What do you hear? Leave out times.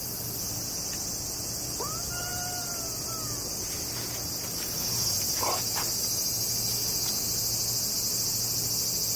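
A steady, high-pitched chorus of insects.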